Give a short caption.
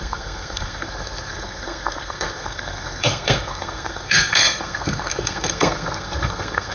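Chicken curry simmering in a frying pan, a steady soft bubbling.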